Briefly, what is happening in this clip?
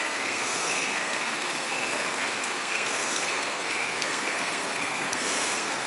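deps Toddrat blade-bait surface lure being retrieved.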